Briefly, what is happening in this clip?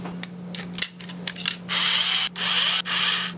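Hands assembling a small desktop PC: repeated clicks, taps and light clatter of metal and plastic parts.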